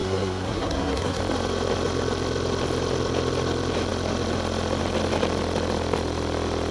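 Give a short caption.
Motorcycle engine running under way at a steady cruise, with a rush of wind.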